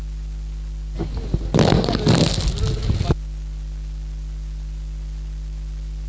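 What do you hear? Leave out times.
A microphone on a public-address system being handled and passed on.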